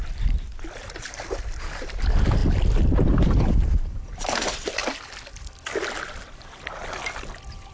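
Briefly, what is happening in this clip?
Wind buffeting the microphone in gusts, over water lapping against a bass boat's hull.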